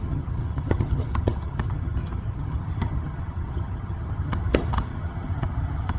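Tennis balls being struck by rackets and bouncing on a hard court: sharp pops at irregular intervals, several a second at times, over a steady low rumble.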